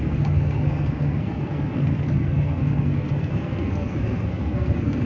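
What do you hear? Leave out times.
Coach bus on the road, heard from inside the passenger cabin: a steady low engine and road rumble.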